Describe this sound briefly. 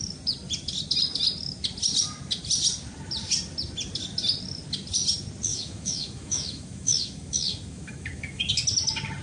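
Long-tailed shrike singing in high, sharp notes. It opens with a fast run.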